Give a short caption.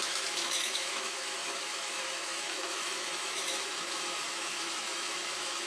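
Battery-powered Thomas & Friends Percy toy engine running along plastic track: a steady whirr of its small electric motor and gears, with its wheels rattling over the plastic. A few sharp plastic clicks and clacks cut in.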